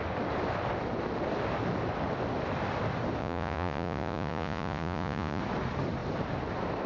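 Rushing airflow over the microphone of a camera mounted on a Phoenix 1600 model glider in flight: steady wind noise with no motor tone, easing a little near the end.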